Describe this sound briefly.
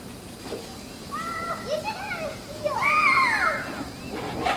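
Young children's high-pitched, wordless calls and squeals while playing in the snow, in several separate bursts.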